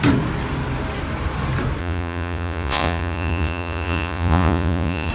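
Lift car running: a steady low hum of the elevator in motion, with a few sharp clicks and a faint high beep tone that sounds in stretches of about a second over the second half.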